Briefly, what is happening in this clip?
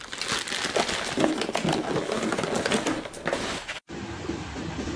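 Thin plastic produce bag crinkling and crackling as it is handled.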